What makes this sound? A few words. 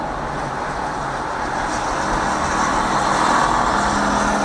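road traffic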